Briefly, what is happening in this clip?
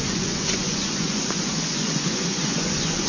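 Outdoor woodland ambience: a steady high hiss with several faint, short bird chirps, over a low rumble of wind on the microphone.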